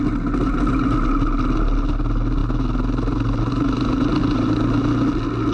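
Racing go-kart engine running under throttle as the kart accelerates out of a slow corner, heard from the kart's onboard camera, with a steady hiss of wet spray and wind.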